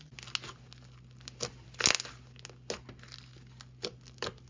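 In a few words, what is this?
crinkling material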